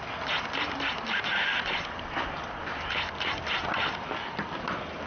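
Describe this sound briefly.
Handling noise from a camcorder being moved and set down.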